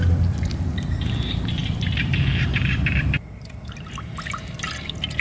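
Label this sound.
pouring water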